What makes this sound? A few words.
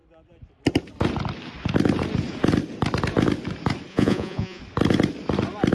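voice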